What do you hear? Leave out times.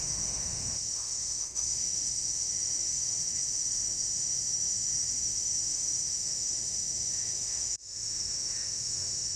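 A steady, high-pitched insect chorus, dropping out for an instant several times.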